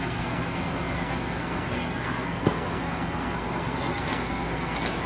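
A vehicle engine idling steadily, a low even hum. There is a single knock almost two and a half seconds in, and a few light metal clinks near the end.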